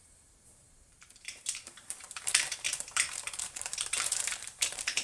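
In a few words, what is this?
frying oil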